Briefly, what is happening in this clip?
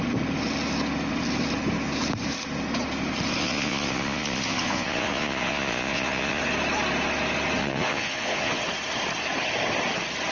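An engine idling steadily throughout.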